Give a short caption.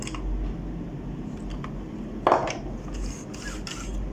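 Hands and a small tool working plastic and metal parts of an opened Epson LQ-310 dot-matrix printer's carriage during reassembly.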